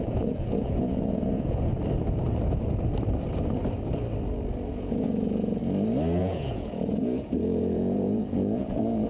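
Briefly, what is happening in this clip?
Enduro dirt bike engine running hard under the rider, revving up and down over rough ground, recorded close from the rider's helmet.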